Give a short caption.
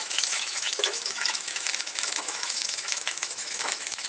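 Chicken pieces sizzling in hot oil in a cast-iron frying pan, with a few sharp knocks of the utensil on the pan as the pieces are lifted out.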